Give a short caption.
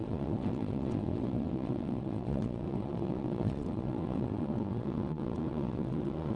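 Steady road and engine noise inside a car cruising at motorway speed: a loud, even low rumble with a steady hum underneath.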